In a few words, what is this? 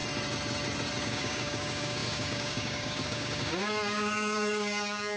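motorcycle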